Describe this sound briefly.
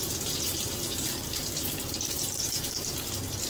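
Instant-noodle and egg omelette mixture sizzling in hot oil in a wok, a steady hiss with many small pops, as it is poured in and pressed flat.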